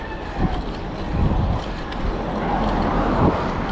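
Wind rushing over an action camera's microphone on a moving mountain bike, a steady rumbling noise that swells about three seconds in.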